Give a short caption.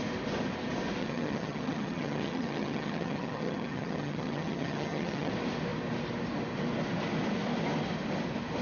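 Empty open-top coal cars of a freight train rolling steadily past, their wheels clacking over the rail joints.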